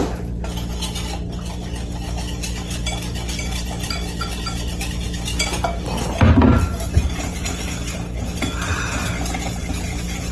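Wire whisk stirring in a ceramic bowl, clinking against its side, with a few sharp, loud clinks about six seconds in.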